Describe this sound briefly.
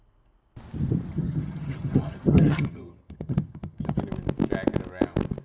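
A single mouse click.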